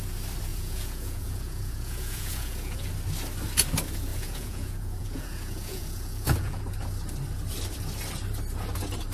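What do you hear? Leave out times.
A safari 4x4's engine running under load, heard as a steady low rumble from inside the cabin as it drives through a shallow river, with two sharp knocks from the vehicle's body.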